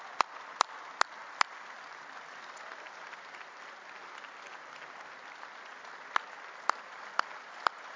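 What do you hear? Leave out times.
Audience applauding steadily.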